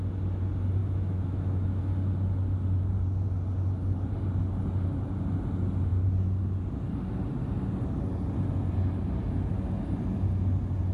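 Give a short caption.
Light aircraft's propeller engine droning steadily in flight, heard from inside the cabin.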